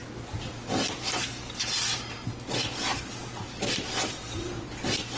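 Kitchen knife chopping red potatoes on a plastic cutting board: a sharp knock roughly once a second, five or so in all, as the blade goes through the potato and strikes the board.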